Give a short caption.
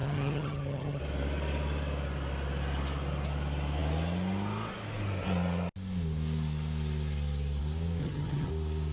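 Off-road 4x4 engines revving as the vehicles climb a muddy slope, the engine note repeatedly rising and falling.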